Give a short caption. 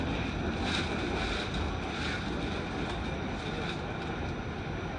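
R46 subway train running through a tunnel.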